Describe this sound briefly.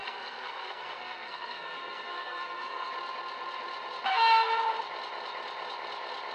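Model locomotive sound decoder playing an Irish 121 class diesel's early-engine sound through a tiny double iPhone speaker, thin and without bass.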